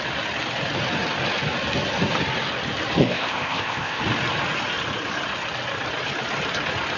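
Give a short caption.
Toyota Hilux pickup driving over a rutted dirt and mud road: a steady rumble of engine and tyres.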